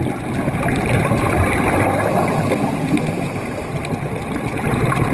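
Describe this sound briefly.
Underwater sound heard through a GoPro camera's homemade waterproof case.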